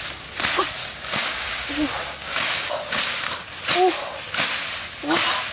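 Dry grass stalks being cut and gathered by hand in regular strokes: a sharp snapping swish about every three quarters of a second, some nine times.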